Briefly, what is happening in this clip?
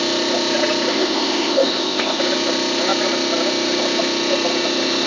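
Handheld orbital sander running steadily as it scuffs the painted steel of a Jeep Wrangler YJ windshield frame, roughening it so the urethane adhesive will grip. It makes an even motor whine with a hiss that does not change.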